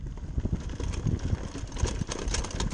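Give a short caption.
A Giant Talon 3 29er hardtail mountain bike riding over a dirt forest trail, heard from a camera on the bike: tyres rumbling over the ground and the bike rattling and knocking over bumps and roots.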